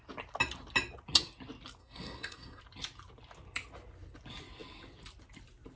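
Close-miked chewing of food by two people: soft, irregular crunches and wet mouth clicks.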